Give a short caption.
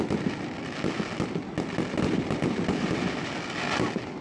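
Aerial fireworks display: a rapid, uneven string of sharp bangs from bursting shells over a steady crackle.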